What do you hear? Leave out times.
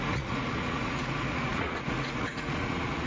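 Heavy diesel engine running steadily at low speed.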